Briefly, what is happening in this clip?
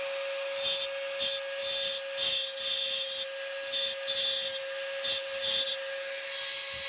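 Dremel rotary tool with a cutoff wheel spinning up to a steady high whine and grinding a notch into the lip of a metal pistol magazine in several short passes.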